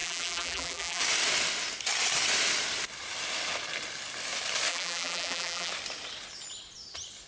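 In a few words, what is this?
hoe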